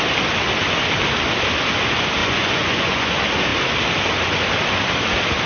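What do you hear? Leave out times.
A steady rushing of water.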